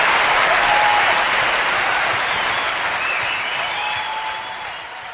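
Audience applause at the end of a live performance, with a few whistles, fading out gradually.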